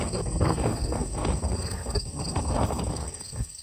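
Irregular footsteps on concrete, with a low rumble of wind on the microphone; the steps thin out near the end.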